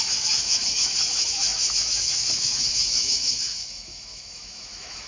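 Crickets chirring in a steady, high, pulsing drone that grows fainter about four seconds in; a short click near the end.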